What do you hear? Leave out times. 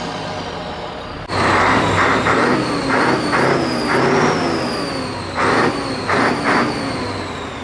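Heavy truck diesel engine with open exhaust pipes.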